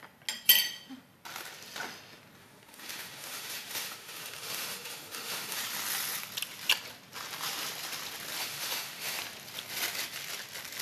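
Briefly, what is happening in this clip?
Close-up crunching and crackling from eating crisp snacks: fried cireng and a large puffy white kerupuk cracker being bitten and broken.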